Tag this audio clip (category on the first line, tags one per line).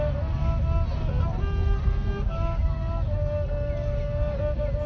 Soundscapes > Nature
Kanchanaburi
insects
crickets
ambient
nature
soundscape
Thailand
sao
peaceful
natural